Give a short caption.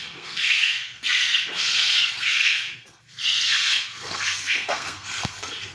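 Cow being milked by hand.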